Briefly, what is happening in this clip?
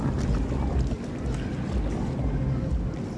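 Low, steady rumble of a passing Horizon 10 high-speed passenger ferry and its wake, with heavy wind buffeting on the microphone.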